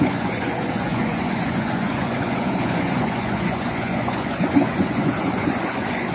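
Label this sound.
fountain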